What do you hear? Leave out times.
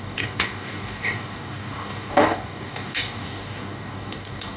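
A few light clicks and glass knocks as a small vanilla bottle is handled and eggs are tipped from a glass into a glass mixing bowl.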